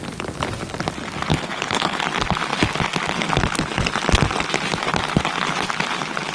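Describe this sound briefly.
Rain falling on the forest floor.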